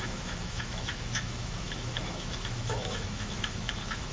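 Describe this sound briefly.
Wooden popsicle stick stirring paint in a small glass jar, with faint, irregular clicks as the stick knocks against the glass.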